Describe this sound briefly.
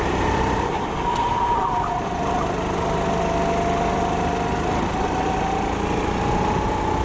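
Four-stroke 270 cc go-kart engine running hard through a lap, its pitch rising and falling with the throttle.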